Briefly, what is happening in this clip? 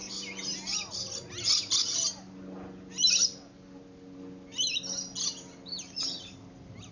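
Lories giving rapid, shrill chirps and screeches in clusters.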